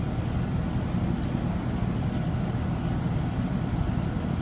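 A steady low rumble of background noise, with a faint thin high tone held above it.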